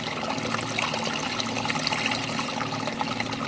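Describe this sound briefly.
Water from a small cascade splashing and trickling over rocks into a stream pool, a steady rush.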